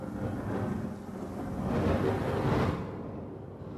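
A rumbling swell of noise that builds to a peak a little past the middle and then fades: a sound-design whoosh over a vision sequence.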